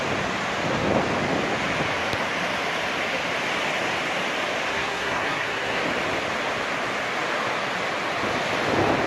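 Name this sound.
ocean waves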